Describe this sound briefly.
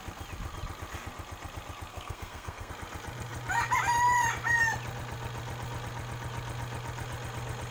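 Honda TMX 125 Alpha's single-cylinder four-stroke engine idling steadily.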